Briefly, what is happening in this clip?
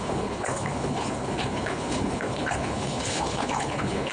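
People chewing and biting into fried samosas, with scattered short crisp crunches of the pastry.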